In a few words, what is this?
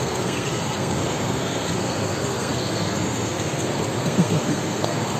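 stream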